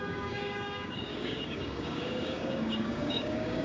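City street traffic with a long, steady car horn blast that stops about a second in, then a vehicle engine rising in pitch as it accelerates.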